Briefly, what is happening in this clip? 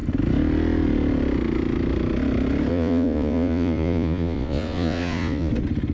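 Kawasaki 450 four-stroke single-cylinder dirt bike engine running under load with the throttle rising and falling.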